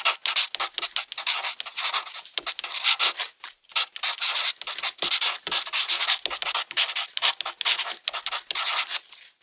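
Marker and pen tips scratching and rubbing across paper in quick, irregular strokes while lettering is outlined and coloured in.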